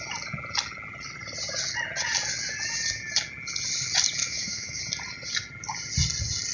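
A rooster crows once, faintly, about one and a half seconds in, over a steady high-pitched hiss of background noise.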